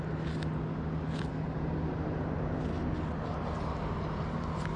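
A steady low engine hum over a noisy rumbling background, stopping shortly before the end, with a few faint clicks.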